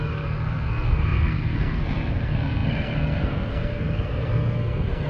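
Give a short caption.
Four Pitts Special aerobatic biplanes flying in formation: their piston engines and propellers drone together, the pitch rising and falling as they manoeuvre.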